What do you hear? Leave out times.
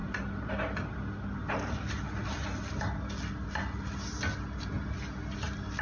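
A wooden spoon scraping and knocking in a stainless steel pan as raw minced beef is broken up and stirred, with a few sharp clacks.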